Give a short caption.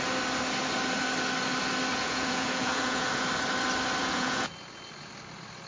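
John Deere 6155R tractor's diesel engine idling steadily just after a cold start in freezing weather, with a steady whine over the engine note.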